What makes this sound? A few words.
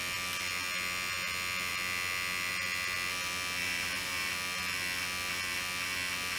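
electric pump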